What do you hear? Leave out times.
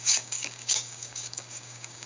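Bicycle playing cards being handled.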